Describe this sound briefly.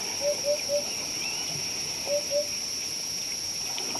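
Outdoor bush ambience of wild birds calling.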